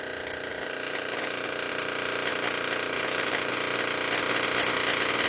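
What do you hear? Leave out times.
Solid-state Tesla coil breaking out into the air from a screw on its toroid.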